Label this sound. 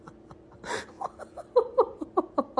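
laughter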